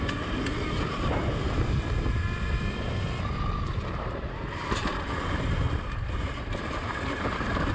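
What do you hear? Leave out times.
2019 Sur-Ron X electric dirt bike riding over a rough dirt trail: steady rolling and wind noise with a heavy low rumble, broken by scattered knocks and rattles as the bike goes over bumps and rocks.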